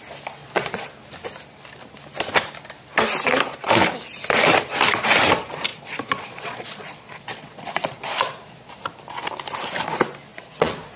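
Crinkling, rustling and knocking of a toy gun's cardboard box and its packaging being handled as the toy is packed away, thickest about two and a half to five and a half seconds in, with scattered clicks after.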